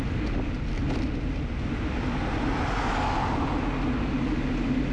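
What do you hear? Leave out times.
Steady wind rush on the handlebar-mounted action camera's microphone from riding a bicycle along a paved road, with tyre hum underneath.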